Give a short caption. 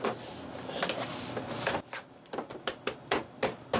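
A few scattered clicks.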